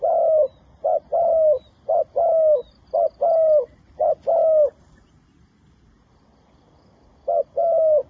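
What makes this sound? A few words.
dove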